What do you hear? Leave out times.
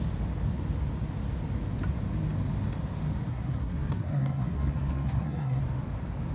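Steady highway traffic: cars, buses and trucks rumbling past.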